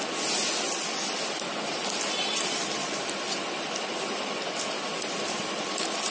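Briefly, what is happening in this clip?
Plastic wire weaving strips being pulled and worked through a tight plastic-wire weave by hand, giving short, scattered scratchy swishes over a steady background hiss with a faint steady tone.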